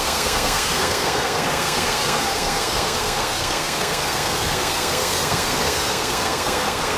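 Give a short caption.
Floor buffer running with a sanding screen, abrading the dried first coat of polyurethane on a red oak floor before recoating.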